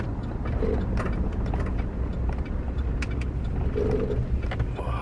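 GMC pickup truck's engine running on the move, heard from inside the cab as a steady low rumble, with the rush of air drawn through its aftermarket cold air intake. Light clicks and rattles come through now and then.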